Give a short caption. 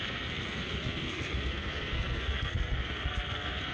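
Steady rumble and clatter of an HO-scale model train rolling on its track, heard from a small camera riding on board one of the cars.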